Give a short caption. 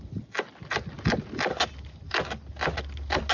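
Chef's knife chopping shallots on a plastic cutting board.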